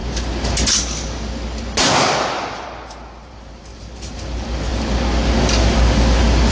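Three pistol shots in an indoor shooting range: a lighter one about half a second in, a loud one about one and a half seconds in, and another loud one near the end, with a hiss between them.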